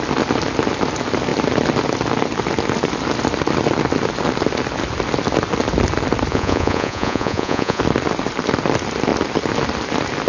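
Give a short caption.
Heavy rain falling steadily: a dense, unbroken hiss of countless drops striking surfaces.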